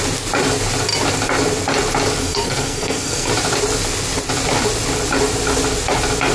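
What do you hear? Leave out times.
Chopped onion and tomato sizzling steadily as they fry in a non-stick pan, while a spatula stirs them and knocks against the pan in frequent sharp clicks.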